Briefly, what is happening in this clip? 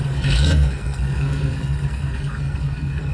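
Big classic American car's engine running at low speed as it pulls away, a steady low rumble.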